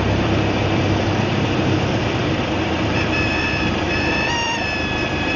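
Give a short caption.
Cabin noise of a single-engine propeller plane landing: the engine and propeller drone steadily.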